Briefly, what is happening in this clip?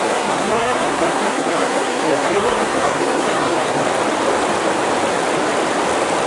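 Forest river flowing: a steady, even rush of water.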